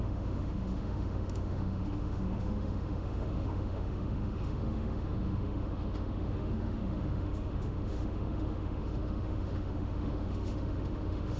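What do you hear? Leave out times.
Fishing boat's engine running steadily with a low, even hum.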